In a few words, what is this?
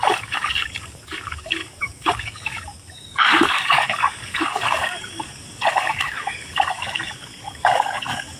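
water splashing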